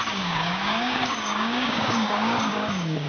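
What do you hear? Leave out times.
Drift car engine revving up and down over and over.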